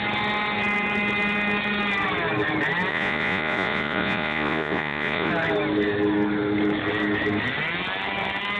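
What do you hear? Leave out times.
Two-stroke chainsaw carving into a wooden block, its engine pitch sagging each time the chain bites under load and rising again between cuts, over and over.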